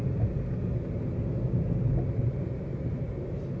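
Steady low rumble of a car driving along a highway, road and engine noise heard from inside the cabin.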